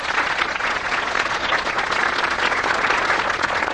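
Crowd applauding, a dense, even clatter of many hands clapping.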